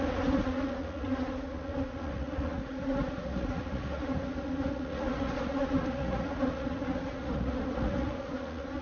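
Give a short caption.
Agitated honey bees buzzing around an open hive, a steady, pitched hum.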